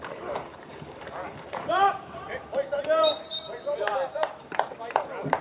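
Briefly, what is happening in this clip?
Football players and coaches shouting short calls across the field during a scrimmage play.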